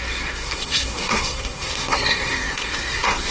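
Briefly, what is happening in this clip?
Scattered light clicks, taps and rubbing of hands working a new toothed timing belt onto the crankshaft sprocket of a Renault 1.5 dCi diesel engine, seating the belt's mark on the sprocket's timing mark.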